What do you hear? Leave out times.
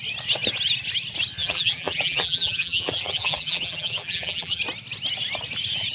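A brood of domestic chicken chicks peeping continuously, many high-pitched peeps overlapping into a steady chorus.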